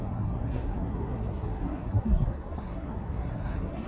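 Steady low rumble of city traffic, with a couple of low thumps about two seconds in.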